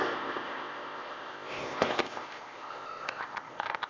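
Fireworks show going off: a dense rumble of bursts that eases off, two sharp bangs about two seconds in, then a quick run of sharp cracks from aerial shells near the end.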